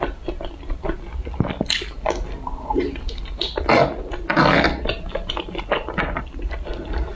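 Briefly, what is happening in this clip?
Close-miked chewing and biting: a person eating, with many short, crackly mouth sounds.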